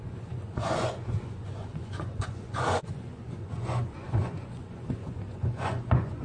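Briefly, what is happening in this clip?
Fingers pressing and smoothing shortcrust pastry dough into a metal pie pan: soft rubbing and scraping of dough against the metal, with a few sharp knocks.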